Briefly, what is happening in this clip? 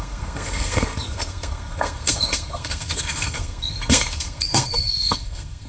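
A canvas tent being pitched: scattered sharp clicks and knocks from the tent poles and the handled canvas, with rustling between them. Short bird chirps come and go in the background.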